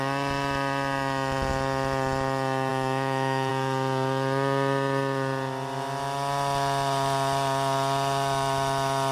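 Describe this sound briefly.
Stihl 070 two-stroke chainsaw held at full throttle, ripping lengthwise through a gmelina log in freehand chainsaw milling.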